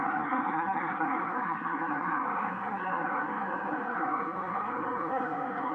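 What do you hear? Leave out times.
A sustained gong-like metallic drone with many ringing overtones, starting suddenly and holding at an even level throughout.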